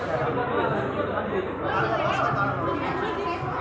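Chatter of several people talking at once in a hall, a steady mix of voices.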